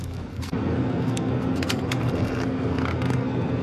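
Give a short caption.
Store ambience.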